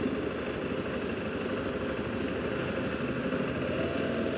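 Single-cylinder engine of a BMW G650GS motorcycle running in slow city traffic, under a steady rush of wind and road noise.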